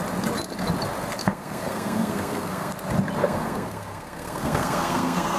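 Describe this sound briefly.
Diesel engine of a crawler logging skidder pulling a load of birch logs, its pitch wavering up and down.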